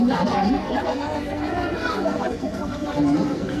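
Crowd chatter: several people talking at once, with no single voice standing out.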